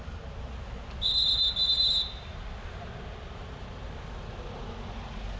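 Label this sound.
whistle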